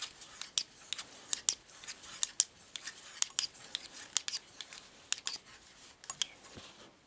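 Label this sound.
knitting needles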